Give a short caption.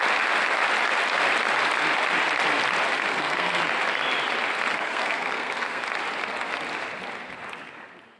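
Audience applauding.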